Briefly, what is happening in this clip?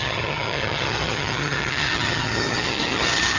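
AirAsia twin-engine jet airliner flying low overhead on its landing approach: a jet engine whine over a rushing roar that swells steadily.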